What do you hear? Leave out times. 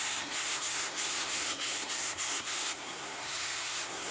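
Power grinder running with a steady high whine.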